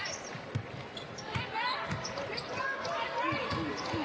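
Basketball bouncing on a hardwood court, a few thumps a second or so apart, with sneakers squeaking in short chirps and arena crowd noise that dies down just after the start.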